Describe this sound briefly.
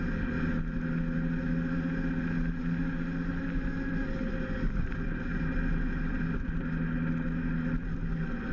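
Motorcycle engine running steadily at road speed.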